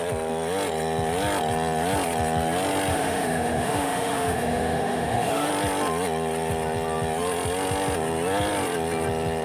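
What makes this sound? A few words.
chainsaw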